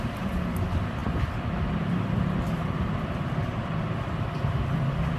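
Steady low background rumble, with a brief high tone near the end.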